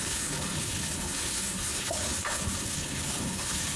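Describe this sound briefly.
Potato chunks sizzling in oil in a frying pan on a portable butane camp stove, with a spatula scraping and clacking against the pan as they are stirred.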